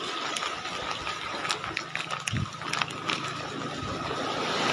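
Rough storm surf and wind rushing steadily, swelling louder near the end, with scattered sharp clicks and a thin steady tone underneath.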